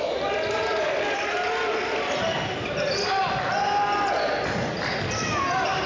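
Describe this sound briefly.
Live basketball game sound on a hardwood gym court: sneakers squeaking in repeated rising and falling squeals, the ball bouncing, and voices from players and the crowd.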